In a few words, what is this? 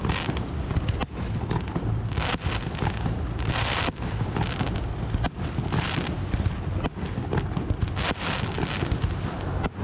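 bangs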